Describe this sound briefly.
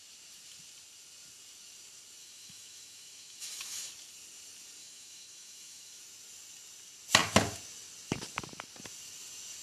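Handling noise from a plastic cordless-drill battery pack and its wires: a brief rustle.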